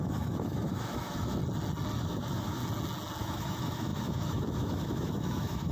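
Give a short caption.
Vehicle engine running steadily while travelling along a rough road, mixed with a low, fluctuating rumble of road and wind noise.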